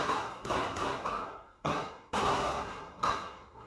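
A PVC-pipe air cannon frame knocking and clattering against a stainless steel table as it is set down: about six loud knocks, each with a short ringing tail.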